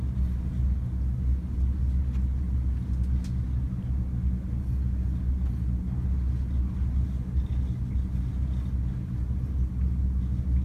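Houseboat's engine running: a steady low drone that holds through, with a few faint clicks over it.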